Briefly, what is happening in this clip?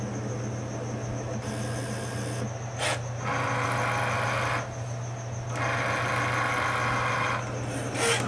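Cricut Maker cutting machine running a job.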